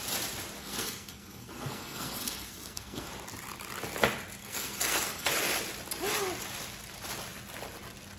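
Tissue paper rustling and crinkling as a wrapped handbag is lifted from a cardboard box and unwrapped, with one sharp click about three and a half seconds in.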